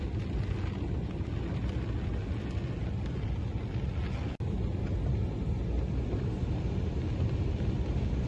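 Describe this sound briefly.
Heavy rain on a moving car, heard from inside the cabin: a loud, steady rumble of rain on the roof and windshield, mixed with tyre and road noise on the flooded street.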